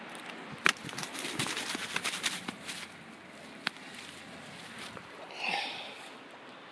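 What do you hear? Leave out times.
Fast-flowing river water rushing.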